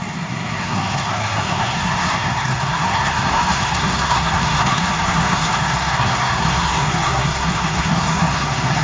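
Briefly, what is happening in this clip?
Landini 8860 tractor's Perkins 4.1-litre four-cylinder diesel running steadily under load while its rear rotary tiller churns dry soil.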